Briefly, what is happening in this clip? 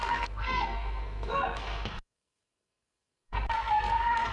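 Badminton rally on an indoor court: sharp squeaks of players' shoes on the court floor and clicks of the shuttlecock being struck by rackets.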